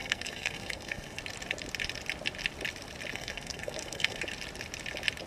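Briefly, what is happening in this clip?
Underwater sound heard through a GoPro's waterproof housing: a steady muffled water rush with a dense crackle of many small clicks throughout.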